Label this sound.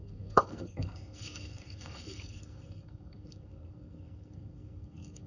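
plop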